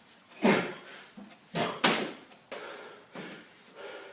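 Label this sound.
breathing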